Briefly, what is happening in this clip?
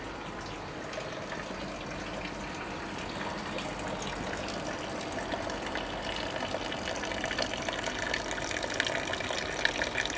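Water splashing and gushing steadily.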